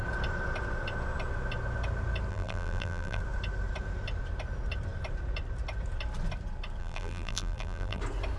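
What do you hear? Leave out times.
Semi-truck running down the highway.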